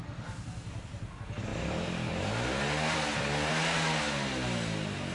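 An old step-through motorcycle's engine idling, then revved up about one and a half seconds in, held briefly and let back down to idle, as it is test-run after repair work. It runs without trouble.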